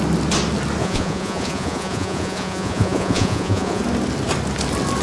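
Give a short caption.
Small open fire burning: a steady hiss with irregular crackles and a few sharper pops.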